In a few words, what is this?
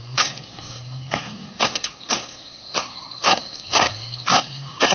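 tool strikes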